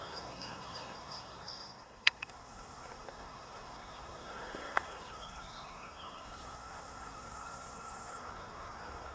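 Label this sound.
train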